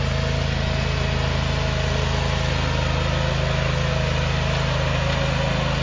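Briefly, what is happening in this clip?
Engine of a Magnatrac MK2000 mini crawler loader-backhoe running steadily while the machine is driven.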